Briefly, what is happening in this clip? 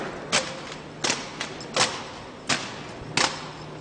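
Armed drill platoon working their rifles: a series of sharp slaps and knocks from hands striking rifles, rifle butts and heels hitting the pavement.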